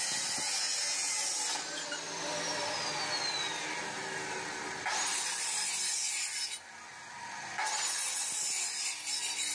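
Abrasive cut-off saw (chop saw) grinding through square steel tube, three cuts in a row: one at the start, one about four and a half seconds in, one about seven and a half seconds in. Between cuts the motor runs on with a falling whine.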